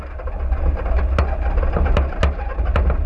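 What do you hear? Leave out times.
A car driving over a rough dirt track: a heavy, steady low rumble with frequent sharp knocks and rattles as it jolts over ruts and stones.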